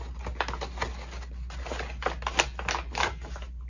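A person chewing a bite of a soft fried chicken sandwich close to the microphone: many small irregular mouth clicks and wet crackles.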